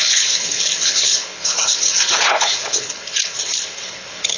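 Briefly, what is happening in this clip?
Plastic mailer bag crinkling and rustling as it is handled and opened.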